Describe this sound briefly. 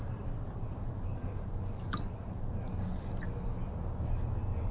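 Water dripping and trickling in scattered small drops off a plastic gold pan into a tub of water, over a steady low hum.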